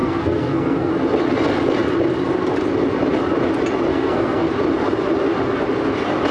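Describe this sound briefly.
Vintage Kotoden electric railcar's traction motors and gears whining as the train pulls away and gathers speed.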